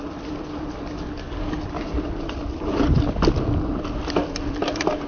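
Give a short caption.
Mountain bike rolling fast down a dirt trail: a steady whirring hum from the wheels.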